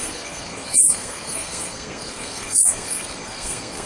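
Insect calls: two short, very high-pitched chirps about two seconds apart, over a faint steady high-pitched insect hum.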